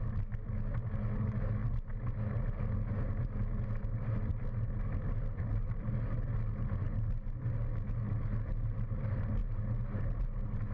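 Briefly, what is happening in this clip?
Steady loud low rumble of wind and ride vibration on a camera mounted on a bicycle rolling along a paved path, with scattered small knocks from bumps in the surface.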